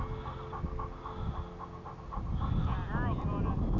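A hunting dog panting rapidly close to the microphone, about three breaths a second, over a low rumble that grows louder in the second half, with a brief high squeak about three seconds in.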